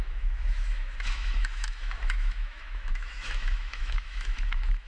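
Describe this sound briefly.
Ice skates scraping and gliding on the rink ice, swelling and fading with each stride, over a steady low rumble of wind buffeting the helmet-mounted camera's microphone. A few sharp clacks of the hockey stick on the ice and puck are scattered through it.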